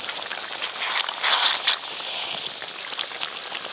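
Rohu fish curry sizzling and bubbling in a metal wok while a steel spatula stirs it, scraping and clicking against the pan. The stirring is louder about one and a half seconds in.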